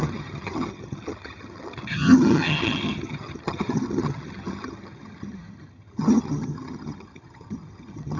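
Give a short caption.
Hooked peacock bass thrashing and splashing at the surface beside the boat, in several separate bursts.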